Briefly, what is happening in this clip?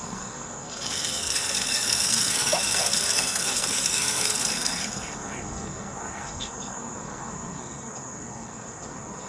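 Steady high-pitched drone of crickets and other insects in the grass.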